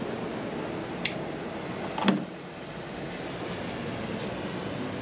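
Steady rushing background noise, with a sharp click about a second in and a brief louder sound just after.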